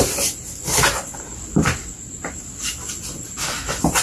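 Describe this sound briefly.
Cats moving about in a cardboard box.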